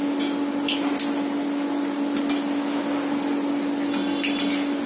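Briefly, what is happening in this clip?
Battered water lily flower fritters frying in oil in a steel wok: a steady sizzle with small crackles throughout. A metal slotted spoon clinks against the wok now and then. A steady hum runs underneath.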